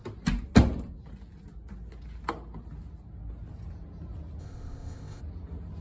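Wooden closet door pushed shut, with two quick knocks just under half a second in, the second the loudest, as it meets the frame and latches. A lighter knock follows about two seconds in.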